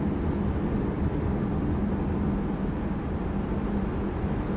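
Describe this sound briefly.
A 1956 Ford Fairlane Sunliner convertible cruising at a steady speed, heard from inside the open car: the 292 cubic-inch V8 hums steadily under rushing wind and tyre noise.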